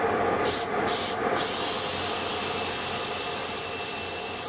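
Cordless drill with a round cutter boring into a sodium silicate sand mold to deepen the pouring cup. Two short bursts of motor whine, then a steady high whine for about three seconds that rises as it spins up and stops near the end.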